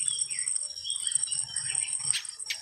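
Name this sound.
insects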